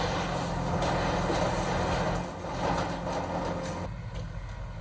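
JCB backhoe loader's diesel engine running under work, a steady low hum with some rattling noise over it. The sound drops a little after about four seconds.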